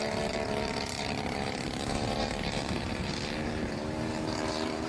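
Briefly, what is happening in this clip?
Quarter-scale radio-controlled P-51 Mustang model's engine and propeller running as it flies past.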